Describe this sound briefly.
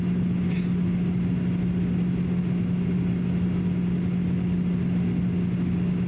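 In-flight cabin noise of a Boeing 737-800: the steady drone of its CFM56-7B turbofan engines and the airflow past the fuselage, with a strong, even low hum throughout.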